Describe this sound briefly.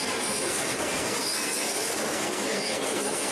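A freight train of tank cars and covered hoppers rolling past close by at a steady pace: constant wheel-on-rail noise, with faint high ticks repeating evenly.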